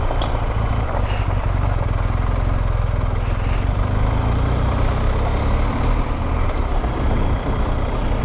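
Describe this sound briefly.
BMW R1250GS boxer-twin engine running steadily while the motorcycle is ridden, heard from a handlebar-mounted microphone.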